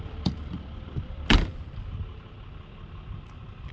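A light click, then one sharp thump about one and a half seconds in, over a steady low rumble of wind on the microphone: a light aircraft's cabin door being shut.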